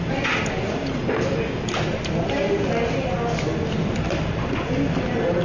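Indistinct voices in the background of a restaurant dining room, with a few sharp clicks scattered through.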